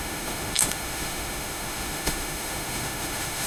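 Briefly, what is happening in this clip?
Small metal clicks and taps from handling the gear-drum detent spring and knob and fitting them into the Suzuki TS185 engine case.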